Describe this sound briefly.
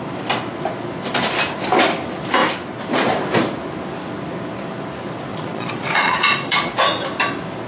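Dishes and kitchen utensils clinking and clattering in three short bursts of sharp clicks, over a steady background hiss.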